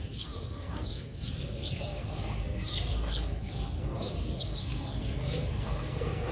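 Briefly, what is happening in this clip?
Small birds chirping.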